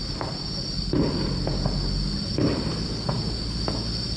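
Aerial firework shells bursting: three loud bangs about a second and a half apart, with fainter pops between them. Under them runs the steady high chirring of insects.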